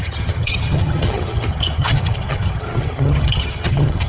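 Soft, irregular thuds of a football being dribbled and feet running on artificial turf, loudest about a second in and again a little past three seconds.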